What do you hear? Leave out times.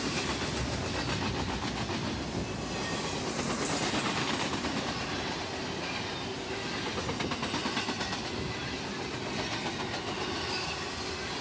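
Double-stack intermodal freight train's well cars rolling past: a steady rumble of steel wheels on rail, with rhythmic clickety-clack over the rail joints that swells and fades as the cars go by.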